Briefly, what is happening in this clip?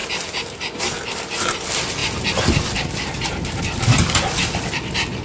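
Small dogs panting and sniffing as they lick and nose at a whole watermelon, with short scattered clicks and rustles from the plastic bag it sits in.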